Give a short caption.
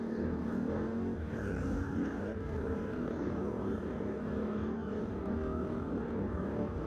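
Can-Am Outlander 850 XMR ATV's V-twin engine running hard through the race, its pitch rising and falling as the throttle is worked.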